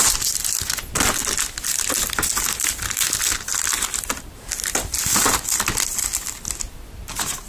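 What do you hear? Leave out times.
Clear plastic packaging and paper leaflets crinkling and rustling as they are handled and pulled out of the tray, in irregular bursts.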